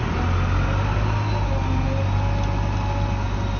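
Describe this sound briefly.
JCB 3DX backhoe loader's four-cylinder diesel engine running steadily as the machine drives across the yard, its note shifting slightly in pitch now and then.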